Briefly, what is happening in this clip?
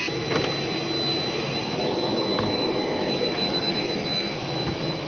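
Steady whine and rumble of a jet turbine running on the airport ramp, with a thin high tone held throughout.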